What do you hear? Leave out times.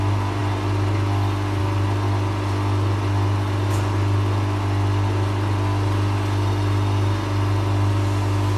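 Bush WMNB712EW washing machine in its 1200 rpm final spin, the drum and motor running with a steady low hum.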